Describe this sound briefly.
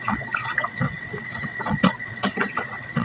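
A wooden spatula stirring a pot of macaroni and vegetable soup, faint.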